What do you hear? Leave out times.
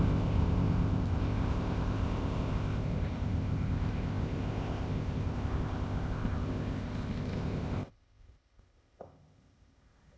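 Metal tractor snow chains clink and knock as they are handled on the tyre.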